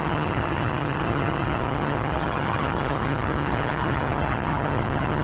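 Steady rumble and hiss of a train running at a distance, with a faint high whine held on one pitch.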